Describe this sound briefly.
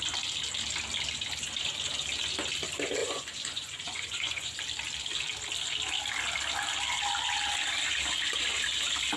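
Pre-boiled pork pieces sizzling in hot cooking oil in an aluminium wok: a steady hiss.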